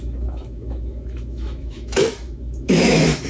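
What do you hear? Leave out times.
Stifled laughter.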